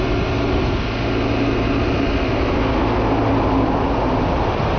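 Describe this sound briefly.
BMW R1200GS Adventure's boxer-twin engine running through a Dominator aftermarket exhaust with the dB killer removed, while the bike is ridden.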